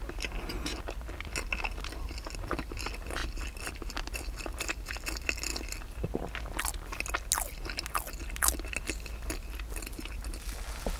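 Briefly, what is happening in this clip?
Close-miked ASMR eating of rice-flour layer cake with cream filling and a crumbly topping.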